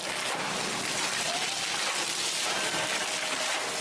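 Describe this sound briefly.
Fountain jets spraying and splashing into a shallow basin: a steady hiss of falling water that swells and drops abruptly several times as the pump-driven jets change height.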